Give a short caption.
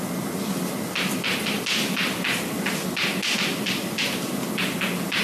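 Chalk writing on a chalkboard.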